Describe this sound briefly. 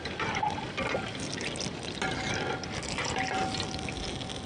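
Hot oil sizzling in a large steel pot as batter-fried bajji are lifted out on a perforated steel skimmer.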